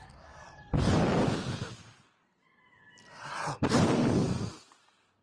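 A man blowing hard into the microphone twice, as a demonstration of a killing breath. The first rush of breath starts suddenly about half a second in. The second builds up and bursts out about three and a half seconds in. Each fades away over about a second.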